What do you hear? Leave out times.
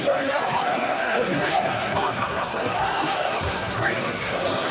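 Basketballs bouncing on a hardwood gym floor, the thuds echoing in a large hall over a steady background of voices.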